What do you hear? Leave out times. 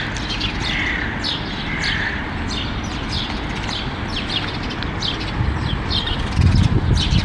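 Small birds chirping repeatedly over a steady hum of distant traffic.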